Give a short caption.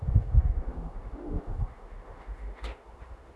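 Low, drawn-out tones with overtones sound over a low rumbling noise.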